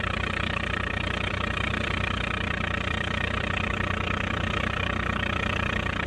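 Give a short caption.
Volvo BM 350 Boxer tractor's diesel engine running steadily under load while pulling a three-furrow plough through the soil.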